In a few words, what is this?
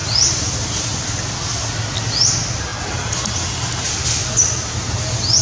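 animal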